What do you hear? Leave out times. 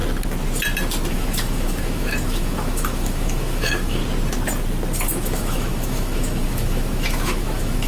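Forks clinking and scraping on a bowl and a plate at irregular moments during a meal, a few sharper clicks standing out, over a low steady hum.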